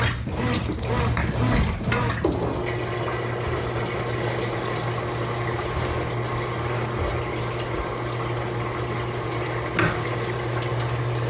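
A Consul Facilite CWG11 top-load washing machine running, with water splashing in the tub. About two seconds in, a steady machine hum sets in and holds. There is a single sharp knock about nine and a half seconds in.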